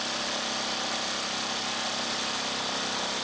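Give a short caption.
Jigsaw attachment on a drill running steadily as its blade saws through a wooden 2x4.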